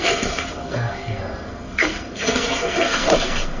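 Water poured by hand from a plastic bucket into a toilet bowl to flush it. The pouring fades out about halfway through, and a short sharp sound follows.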